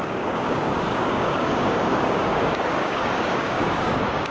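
Storm-driven surf: heavy waves breaking and washing up the beach in a loud, steady rush, with onshore wind blowing across the microphone.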